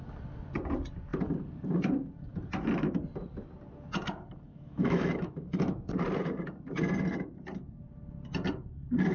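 Nylon cargo strap being pulled and worked at a flatbed trailer's side winch and rub rail: a series of rasping, ratchet-like strokes about once a second.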